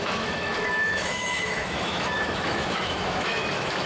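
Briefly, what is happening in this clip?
Freight train of boxcars rolling past.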